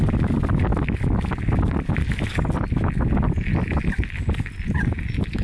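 Wind rumbling on the microphone of a camera carried on a moving bicycle, with rapid irregular knocks and rattles as it is jolted along a bumpy path.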